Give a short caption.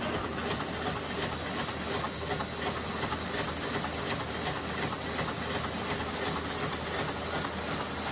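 Buhrs ITM BB600 servo-driven envelope inserting machine running with its covers off: a fast, even, rhythmic clatter from its cycling mechanisms over a steady hiss.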